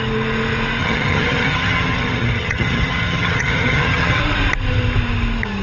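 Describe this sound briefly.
Arctic Cat snowmobile engine running under way.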